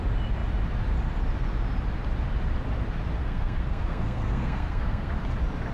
Soundscapes > Urban
City of Ghent 2
Soundscape of the city of Ghent. December 2025. Recorded with Stogie microphones in a Zoom F3.
ambiance, belgium, city, gent